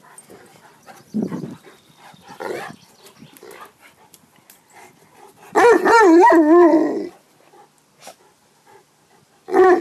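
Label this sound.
dog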